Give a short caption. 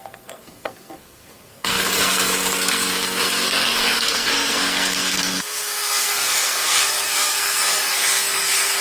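Light metal clicks and taps as steel hairpin-leg parts are clamped.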